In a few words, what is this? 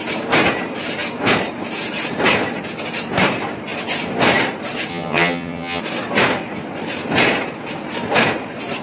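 forging hammer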